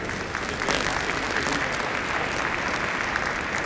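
Crowd applauding, a dense patter of many hands clapping that swells about a second in, as the match ends.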